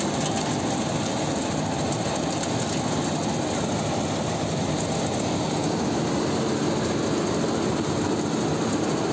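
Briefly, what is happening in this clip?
Tractor-driven groundnut (peanut) cleaning machine running: the tractor's diesel engine and the working machine make one loud, steady mechanical noise.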